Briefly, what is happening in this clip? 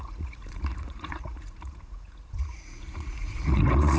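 Sea water sloshing and splashing against a camera at the surface.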